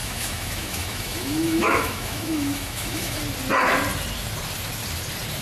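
Neighbours' dogs barking: two single barks about one and a half and three and a half seconds in, the second louder.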